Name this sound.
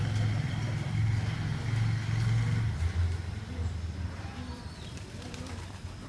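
outdoor ambience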